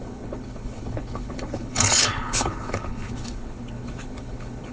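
Bench handling noise while soldering: a short scraping rattle about halfway through as the soldering iron and solder wire are taken up, over a low steady hum.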